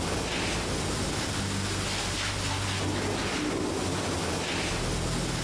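Spray gun hissing as finish is sprayed onto a carved wooden sofa frame: a steady rushing hiss that swells every second or two.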